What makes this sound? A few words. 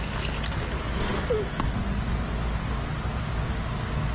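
air ratchet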